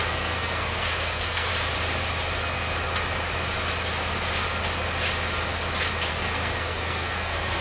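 Concrete boom pump truck's diesel engine running with a steady low drone, under scattered light clicks and knocks, with a brief hiss about one and a half seconds in.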